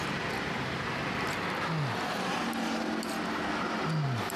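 Steady road traffic noise from cars on a nearby street, with two short low hums falling in pitch about two and four seconds in.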